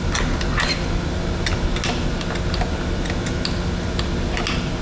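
Light, irregular metal clicks and ticks of a screwdriver and feeler gauge against the breaker points and magneto plate of a vintage Johnson/Evinrude outboard, during setting of the point gap.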